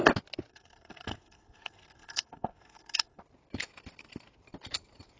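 Irregular clicks and clacks of hard objects being handled, the loudest in the first half-second and the rest spaced unevenly.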